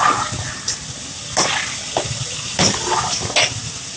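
Light knocks of a slotted spoon against a non-stick pan, about six at irregular intervals, while stirring jaggery melting in boiling water.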